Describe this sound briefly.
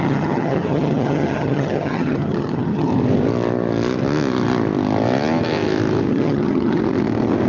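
Several dirt-bike engines running together.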